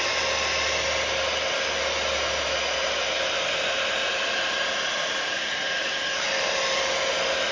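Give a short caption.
Hair dryer running steadily with a constant motor whine, blowing wet acrylic paint across the canvas in a Dutch pour.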